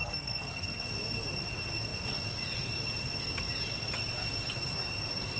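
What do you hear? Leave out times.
Insects droning steadily with a high, even whine over a low outdoor rumble, with a few faint clicks.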